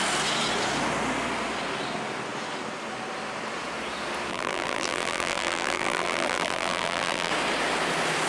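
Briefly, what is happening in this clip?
Heavy diesel trucks and truck-and-trailer rigs passing close on a highway, their engines and tyre noise mixed with motorcycles in the traffic.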